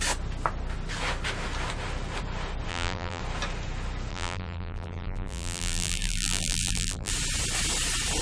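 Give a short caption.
Suction-fed airbrush spraying spirit stain.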